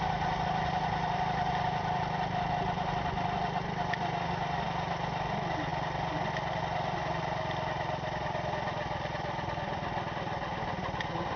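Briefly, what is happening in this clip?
Quarter midget race car's small single-cylinder engine running steadily at a gentle pace, heard from on board the car.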